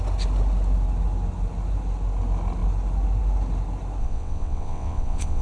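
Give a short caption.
Fishing boat's engine idling with a steady low rumble, with a few faint clicks from tackle handling.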